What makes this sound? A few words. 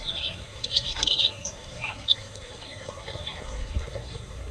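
birds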